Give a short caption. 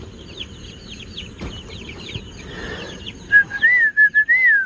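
A brood of young chicks and guinea keets peeping constantly, many rapid high chirps overlapping.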